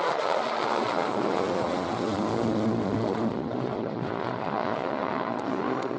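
Fighter jet engine noise from an aircraft flying overhead, loud and steady; a little past halfway the highest hiss drops away and the sound turns duller.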